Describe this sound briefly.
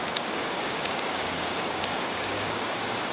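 Maru Nano 15 mm 3x3 cube's tiny plastic layers clicking as they are turned by the fingertips.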